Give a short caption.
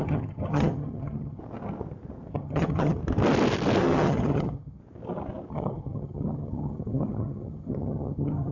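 Wind buffeting the microphone on a moving motorbike, a loud rough rush that surges and eases in gusts.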